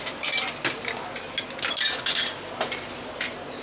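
Glassware and cutlery clinking: a string of irregular sharp clinks, several a second, each with a short ringing tone.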